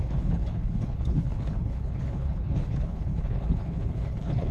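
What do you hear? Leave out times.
Steady low engine and tyre rumble heard from inside a moving car's cabin.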